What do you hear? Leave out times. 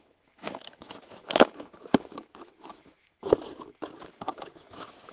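Small cardboard box being opened by hand: irregular rustling and crackling of the cardboard flaps, with a few sharp snaps.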